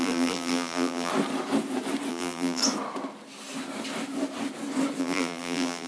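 Whiteboard duster rubbing back and forth across a whiteboard, wiping off marker writing in repeated strokes, with a short pause a little past halfway.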